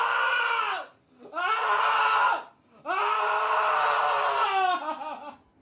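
A young man screaming in three long, held cries with short breaks between them. The last cry fades out about five seconds in.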